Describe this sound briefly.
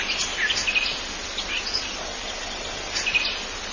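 Outdoor birdsong.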